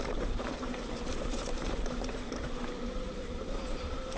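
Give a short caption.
Mountain bike rolling along a dirt singletrack trail.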